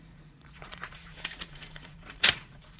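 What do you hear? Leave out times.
Scissors cutting through glossy magazine paper: small scattered snips and paper rustling.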